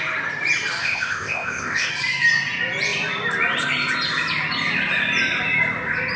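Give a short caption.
White-rumped shamas singing at once: a loud, dense, unbroken stream of rapid, overlapping whistled notes and calls.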